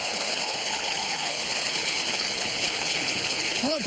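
Studio audience applauding, a steady wash of clapping.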